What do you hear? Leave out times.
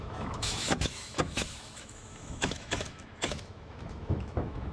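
Irregular sharp knocks and clicks of framing lumber being handled and nailed with a pneumatic nailer on a roof, over a steady low rumble.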